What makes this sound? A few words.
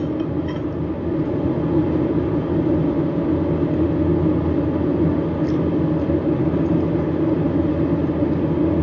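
spoon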